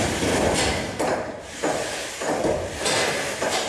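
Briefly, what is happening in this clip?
Irregular knocks and clatter of work on a light galvanized-steel roof frame.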